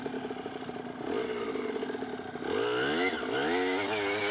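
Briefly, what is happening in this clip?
Dirt bike engine revving up and down over and over, its pitch rising and falling in quick surges.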